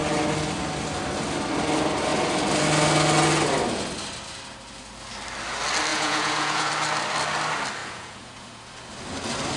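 Autometrix X5 cutting table's gantry drive whining as the gantry is jogged along the table, in runs that start and stop: one of about four seconds, another of about two seconds, and a short one near the end.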